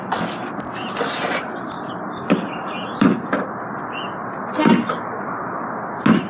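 Basketball bouncing and being caught: a few sharp, short thuds a second or more apart, three of them loud.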